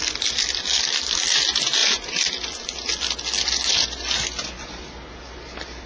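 A 1994 Upper Deck Series 2 baseball card pack's wrapper being torn open and crinkled by hand. It makes a run of crisp crackling rustles for about four and a half seconds, loudest around the middle.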